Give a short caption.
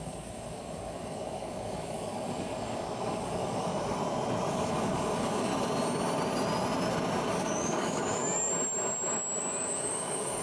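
JetCat P20 model jet turbine starting up.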